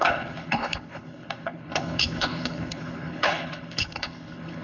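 Metal hand tools, a wrench and socket, clinking and tapping against metal at irregular intervals while the starter mounting bolts are worked loose, over a steady low hum.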